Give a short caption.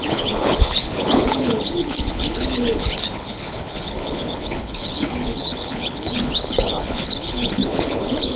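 Birds calling faintly in the open air: scattered chirps and twitters of small birds, with a few soft clicks.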